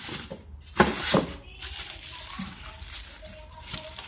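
Packing being handled in a cardboard box: styrofoam inserts and the plastic bag around a projector knock and rustle, with a few sharp knocks in the first second and a half, the loudest about a second in, then quieter rustling.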